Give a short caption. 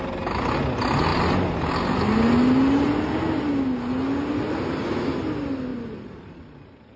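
UD Trucks 10.8-litre inline-six diesel engine running with a clattering idle.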